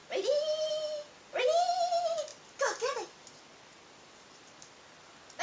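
A cat meowing three times, two drawn-out meows and then a shorter, broken one.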